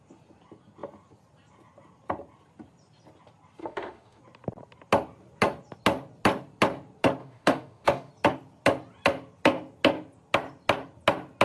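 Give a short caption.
Repeated blows struck on wood with a hand tool.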